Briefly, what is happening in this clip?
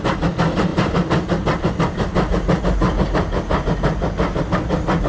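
Narrow-gauge steam locomotive Denver & Rio Grande 425, an 1895 Baldwin 2-8-0 consolidation, working a train.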